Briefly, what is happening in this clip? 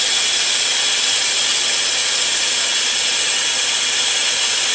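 Front-loading washing machine taking in water.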